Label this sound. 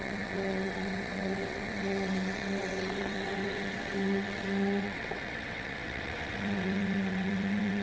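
concrete vibrator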